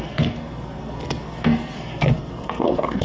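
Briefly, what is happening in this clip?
A silicone spatula stirring thick cream cheese frosting and knocking and scraping against a plastic mixing bowl.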